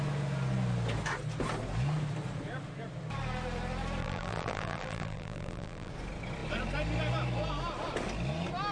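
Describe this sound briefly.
Off-road 4x4 engines revving up and down over and over while crawling a rock trail, with indistinct voices of spotters in between.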